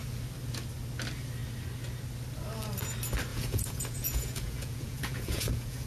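Dog's collar tags jingling in short bursts as a dachshund jumps and scrambles about, with a sharp knock about five seconds in. A steady low hum runs underneath.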